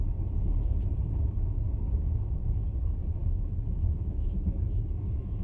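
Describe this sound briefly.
Steady low rumble of a moving passenger train heard from inside the carriage: wheels running on the rails, with a few faint clicks.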